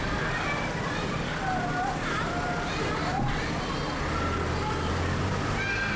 Fude St., Nangang Dist., Taipei City - The corner
School pupils are game sound with road noise, Rode NT4+Zoom H4n
台北市 (Taipei City), 中華民國, 6 March 2012, 13:24